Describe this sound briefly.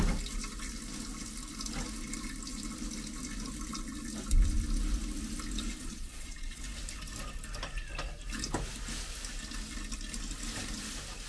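Water still running out of a leaking pipe fitting after the supply has been shut off, the leftover water in the line draining away in a steady stream.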